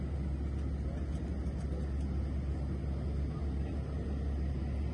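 Steady low rumble and road noise of a moving vehicle, heard from inside an airport apron bus as it crosses the tarmac.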